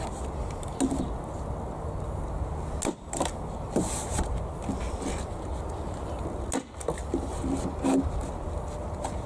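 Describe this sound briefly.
Hand staple gun firing staples through damp course plastic sheet into the wooden sides of a planter box.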